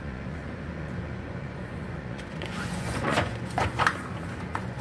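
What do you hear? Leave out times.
Glossy magazine page turned by hand.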